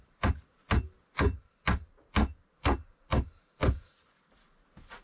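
Nine evenly spaced hammering blows on a wooden floor plank, about two a second, stopping a little after three and a half seconds in.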